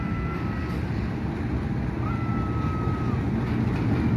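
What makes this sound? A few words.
diesel locomotive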